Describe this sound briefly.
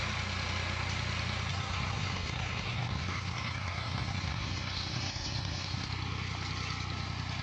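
Tractor engine running steadily as it pulls a tractor-mounted boom sprayer through the crop, with a broad hiss from the spraying, the whole sound fading slowly as the tractor moves away.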